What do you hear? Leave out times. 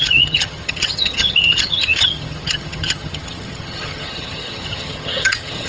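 Zippo lighter's flint wheel struck again and again against steel wool packed in place of the cotton wadding, sparking the dry wool to light it without fuel.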